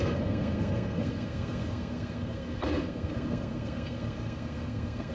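Aerial firework shells bursting with sharp bangs: one just after the start and another about three seconds in, each followed by a short echo, over a steady low background rumble.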